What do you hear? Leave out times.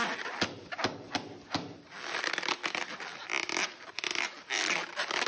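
Slime being squeezed and mixed by hand.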